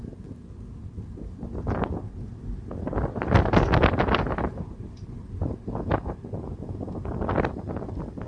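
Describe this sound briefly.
Low road and tyre rumble inside a Lexus car's cabin while driving, with repeated gusts of wind noise on the microphone.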